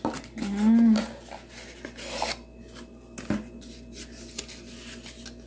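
Cardboard packaging scraping and rustling as glass salt and pepper shakers with metal lids are worked out of their box insert, with small clicks and one sharp knock about three seconds in.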